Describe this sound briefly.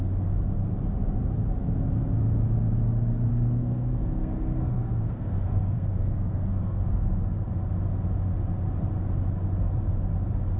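Cabin sound of a Toyota Corolla with the 1.6 Valvematic four-cylinder petrol engine on the move: a steady low rumble of engine and road noise.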